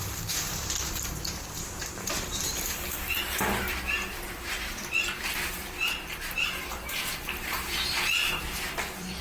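Cat eating wet food from a plate: soft wet chewing and smacking clicks, with one sharp click about a third of the way in. From about three seconds on, short high squeaks recur roughly twice a second.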